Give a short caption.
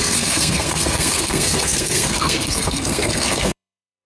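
Tap water running onto cocoyam (kontomire) leaves in a stainless steel sink while hands rub and turn the leaves under the stream.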